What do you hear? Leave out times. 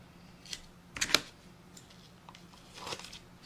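Blue painter's tape being pulled, torn and pressed along the edges of a wooden box frame, heard as scattered short rips and rustles with light knocks of the frame on the mat.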